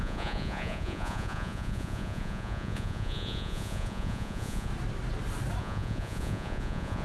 Soundscapes > Urban
Street Ambience, Bangkok, Thailand (Feb 22, 2019)
Urban soundscape recorded in the streets of Bangkok, Thailand, on February 22, 2019. Captures the noise of traffic, pedestrians, street vendors, and the general city atmosphere.
ambience, Bangkok, field, noise, pedestrians, recording, Thailand, traffic, urban, vendors